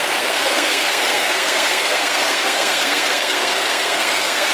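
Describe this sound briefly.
Steady rushing of a brook's running water, even and unbroken.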